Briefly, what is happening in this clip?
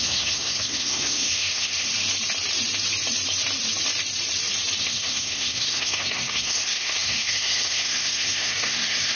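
Turmeric-and-salt-marinated tangra fish frying in hot oil in a metal kadai, a steady loud sizzle.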